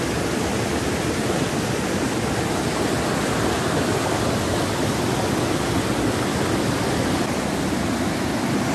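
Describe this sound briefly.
Rain-swollen mountain stream cascading over a rocky waterfall: a steady, loud rush of churning whitewater.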